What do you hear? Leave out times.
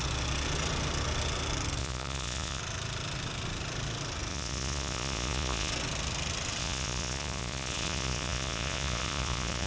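Motor scooter engine running under way in traffic, with road and wind noise on the microphone.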